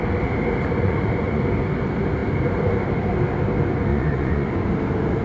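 MTR Tuen Ma line train running through a tunnel: a steady rumble of wheels on rail with a steady high whine above it.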